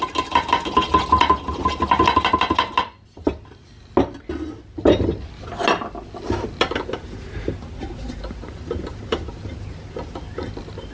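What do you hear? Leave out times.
Metal clinks, taps and scrapes from handling the brass parts of an antique blowlamp and small hand tools.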